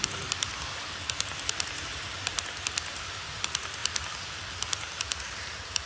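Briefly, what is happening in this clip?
HO-gauge model passenger train rolling on the layout's track, its coach wheels clicking in quick pairs over the rail joints above a steady rolling hiss.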